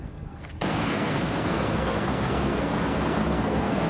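Steady noise of aircraft engines running on an airport apron, with a faint high whine; it cuts in suddenly about a second in, after a low aircraft cabin hum.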